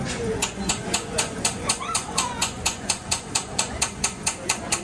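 Hibachi chef's metal spatula clacking in a steady rhythm, about four sharp clinks a second, starting about half a second in. Voices are faint underneath.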